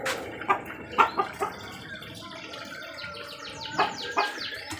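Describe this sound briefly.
Canary chirping.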